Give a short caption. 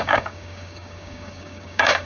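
Plastic LEGO bricks clicking and rattling as small pieces are handled and pressed onto a model, in scattered sharp clicks and rustles.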